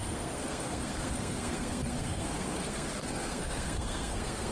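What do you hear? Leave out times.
Outdoor ambience of wind rumbling on the microphone, uneven and gusty, with a few faint clicks.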